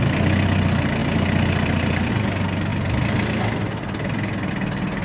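Forklift engine running steadily under load, a little louder for the first few seconds and easing off about four seconds in.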